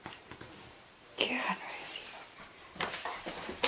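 Short whispered phrases from a person, twice: about one and a half seconds in and again near the end.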